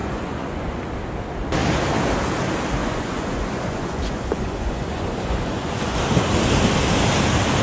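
Sea waves surging and washing around a jetty, a steady rushing with wind buffeting the microphone; it gets abruptly louder and brighter about one and a half seconds in, and louder again near the end.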